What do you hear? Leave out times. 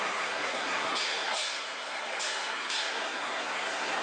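Small collet lathe running in a machine shop: a steady mechanical din.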